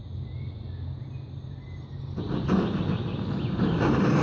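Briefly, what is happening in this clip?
Robens Fire Midge titanium gas stove burner hissing as its valve is turned up.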